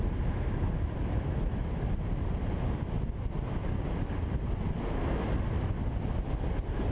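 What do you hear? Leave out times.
Wind buffeting the microphone of a camera on a bicycle coasting fast downhill.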